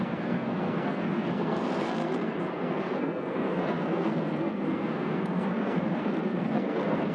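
Sukhoi Su-35 fighter jet flying high overhead: a steady, loud rushing jet noise from its twin AL-41F1S afterburning turbofans.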